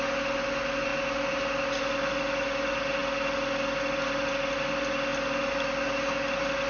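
Steady background hum: one constant mid-pitched tone with a weaker lower tone over an even hiss, with a few very faint ticks.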